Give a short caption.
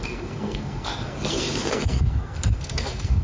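A metal spoon and fork clinking and scraping on a plate while eating noodles.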